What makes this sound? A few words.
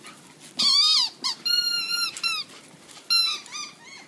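squeaky toy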